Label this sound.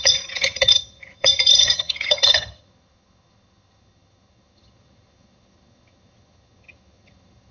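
ice cubes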